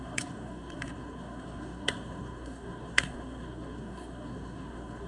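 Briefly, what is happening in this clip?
Metal spoon stirring a wet, chunky sauce in a clear dish, with about five sharp clinks of the spoon against the dish.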